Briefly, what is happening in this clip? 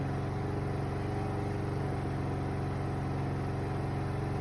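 Riding lawnmower's Briggs & Stratton PowerBuilt 15.5 hp engine running at a steady speed.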